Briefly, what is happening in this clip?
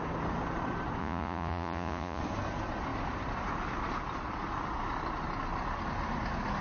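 Steady outdoor background noise.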